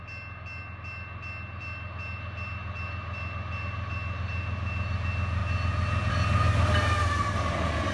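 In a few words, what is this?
freight train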